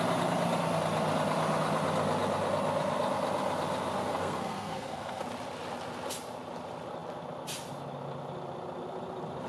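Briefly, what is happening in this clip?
Freightliner Cascadia 125 tractor's diesel engine idling steadily, with several short, sharp hisses of released air from the truck's air brake system.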